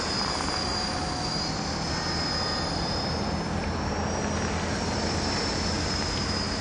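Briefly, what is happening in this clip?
450SE V2 electric RC helicopter in flight: a high motor-and-rotor whine that wavers slightly in pitch as it manoeuvres, over a steady low rumble.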